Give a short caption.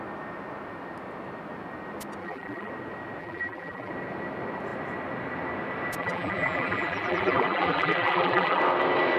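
Boeing 757-300 jet engines at takeoff power as the airliner rolls and climbs out.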